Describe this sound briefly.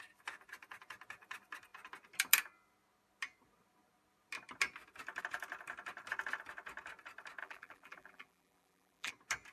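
Rapid, dense mechanical clicking and rattling in two long stretches.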